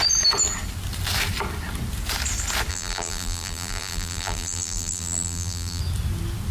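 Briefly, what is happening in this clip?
Small birds chirping outdoors, with scattered light knocks in the first part.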